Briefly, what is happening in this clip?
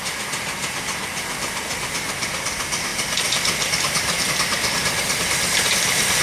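Miniature steam trains on a 7¼/10¼-inch ground-level line.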